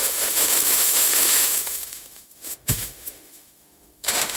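Dry leaves crackling and a plastic bag crinkling as the leaves are handled, busiest in the first two seconds. A single dull thump comes about three seconds in, and a short rustle follows a little after four seconds.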